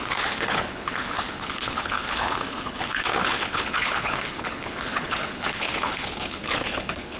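Aluminium foil being slowly peeled off a silicone mold, crinkling in an irregular string of small crackles.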